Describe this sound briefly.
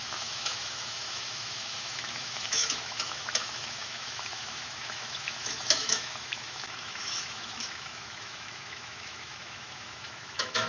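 Samosas deep-frying in hot oil in a stainless-steel pan.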